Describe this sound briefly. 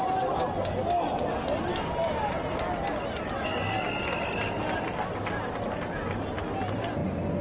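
Players and sideline voices shouting on an outdoor football field as the ball is snapped and the play runs, with short untranscribed calls and yells over open-air stadium noise.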